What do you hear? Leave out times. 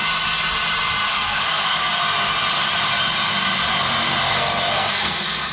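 Cordless Evolution circular saw with a metal-cutting blade cutting through steel.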